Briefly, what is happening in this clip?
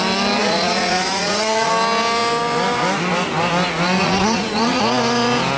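Small two-stroke engines of several gas-powered 1/5-scale RC buggies revving up and down as they are driven hard, their pitches rising and falling over and over and overlapping one another.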